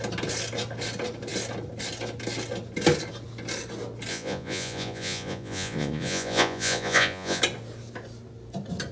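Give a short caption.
Ratchet wrench clicking in quick runs as it tightens the bolts holding new brake pads on a Speed Queen washer's transmission, over a low steady hum.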